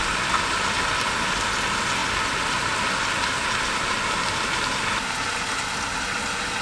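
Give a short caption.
Green peppers, mushrooms and meat sizzling in a mestin mess tin over a small gas stove as they are stirred with chopsticks.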